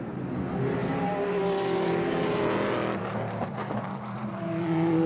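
Racing engines at full speed on a road circuit, one car coming up and growing louder from about half a second in with its pitch shifting through gear changes. A second car follows, then the sound cuts off suddenly near the end.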